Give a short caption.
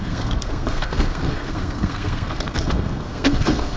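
Wind rushing over the microphone of a handlebar-mounted camera on a mountain bike riding a dirt trail, with the rumble of the tyres and scattered knocks and rattles from the bike over rough ground.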